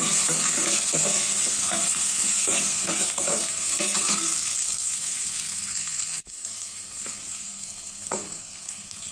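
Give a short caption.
Onions and cashews frying in a stainless steel kadai, with a steady sizzle.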